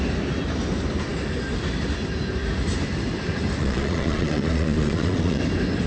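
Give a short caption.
Freight train of tank cars and boxcars rolling steadily past, its wheels clicking over the rail joints under a continuous loud rumble.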